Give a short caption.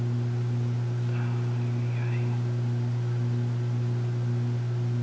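A steady low electrical hum, one even tone with a couple of fainter overtones above it, unchanging throughout.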